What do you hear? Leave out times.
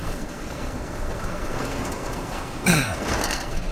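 Outdoor street ambience on a snowy street: a steady low rumble.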